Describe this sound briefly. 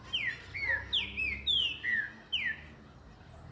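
Green-winged saltator (trinca-ferro) singing.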